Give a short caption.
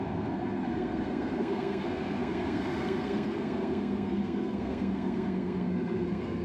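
Electric multiple-unit trains in an underground station.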